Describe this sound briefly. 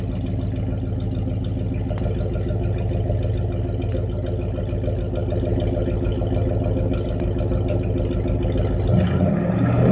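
1965 Ford Custom's engine through dual straight pipes, idling steadily.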